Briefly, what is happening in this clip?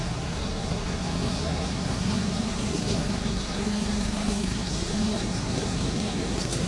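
Lawn mower engine running steadily under load.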